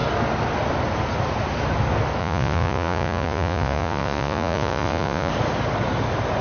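Boat motors running steadily, a constant low rumble under an even wash of noise.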